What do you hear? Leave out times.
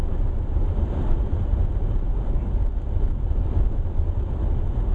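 Steady low rumble of a car driving at low speed on a wet, slushy road: engine and tyre noise with no changes.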